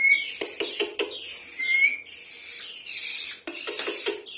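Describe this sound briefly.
Baby birds cheeping for food.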